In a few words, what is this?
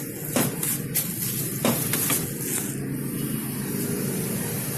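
car interior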